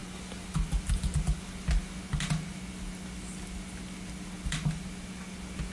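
Typing on a computer keyboard: a quick run of irregular keystrokes in the first half, then a couple more keystrokes near the end, over a faint steady low hum.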